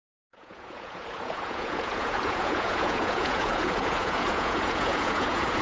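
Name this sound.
running water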